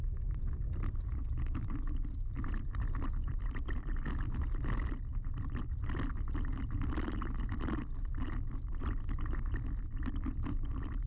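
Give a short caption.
Pickup truck driving on a gravel dirt road, heard from inside the cab: a steady low rumble of tyres and engine with constant small clicks and rattles from stones and the cab.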